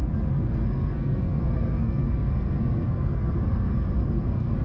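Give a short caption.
Steady cabin noise inside an Airbus A220-300 on final approach: a loud, even rumble of airflow and its Pratt & Whitney PW1500G geared turbofan engines, with a few faint steady tones above it.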